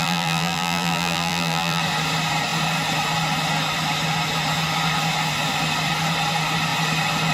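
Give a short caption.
Small propane burner screwed onto a green 1 lb propane cylinder, running steadily under an aluminium pot of water that is heating toward a boil: a steady rushing hiss with a low hum.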